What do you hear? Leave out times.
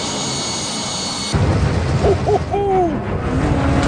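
A gas-turbine engine running steadily.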